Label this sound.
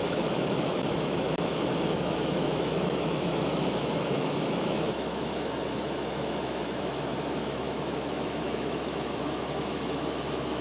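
aircraft engine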